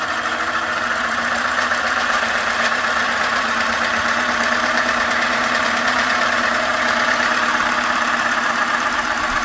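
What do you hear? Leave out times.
3D-printed turbocharger model spinning at full power.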